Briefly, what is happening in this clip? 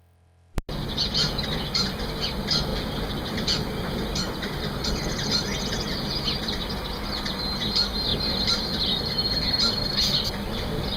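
Outdoor ambience of many short, high bird chirps scattered throughout.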